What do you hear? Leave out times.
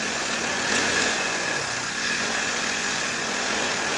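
Enduro motorcycle engine running under load, its loudness swelling and easing with the throttle.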